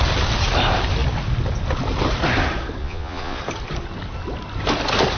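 A small tarpon thrashing at the surface beside a boat, splashing in a few bursts, the strongest near the end, over wind rumbling on the microphone.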